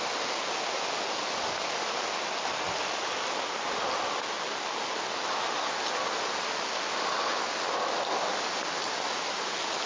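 Steady outdoor background hiss with a few soft, brief rustles.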